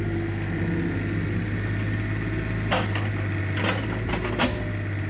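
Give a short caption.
Yanmar mini excavator's diesel engine running steadily under hydraulic work, with a thin steady whine over the drone. Sharp knocks of logs being gripped and moved come in a few clusters.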